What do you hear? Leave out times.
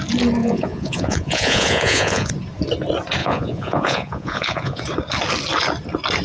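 Rice and fish curry being mixed and squeezed by hand on a steel plate, a wet squishing, together with mouth sounds of eating by hand: chewing and lip smacks, with many short sharp clicks.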